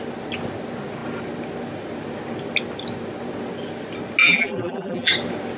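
Soft wet eating sounds from king crab meat dipped in garlic butter and sauce: scattered faint mouth clicks and squelches, with two louder wet smacks about four and five seconds in.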